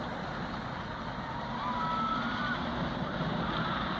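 Steady rumble of distant traffic, with a brief high wavering call about two seconds in.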